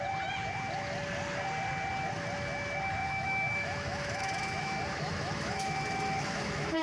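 Level-crossing warning alarm sounding a steady, repeating two-tone pattern while the crossing is closed for a passing train. Near the end the CC 201 diesel locomotive's horn blasts, louder than the alarm.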